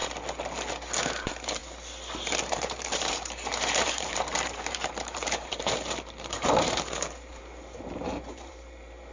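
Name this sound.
plastic bag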